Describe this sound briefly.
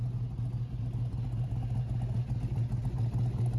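Freshly rebuilt GM L99 LS3 all-aluminum V8 idling steadily just after its break-in run.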